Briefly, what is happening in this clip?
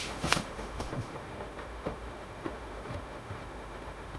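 Rain falling on a car's roof and windscreen, heard from inside the cabin as a steady patter of small ticks.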